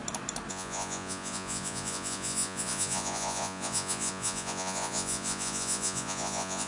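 Gaming mouse buttons on Omron switches, a Finalmouse Air58 Ninja and an Eluktronics Luminosa, being clicked over and over, several crisp clicks a second. The Air58's clicks are the louder of the two, which the reviewer puts down to its honeycomb-shell design.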